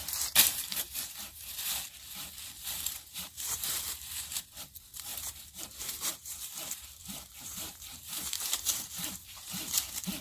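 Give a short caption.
Dry leaves rustling and crackling as leafy branches are handled and pulled through a carpet of dry fallen leaves, with sharp twig snaps now and then.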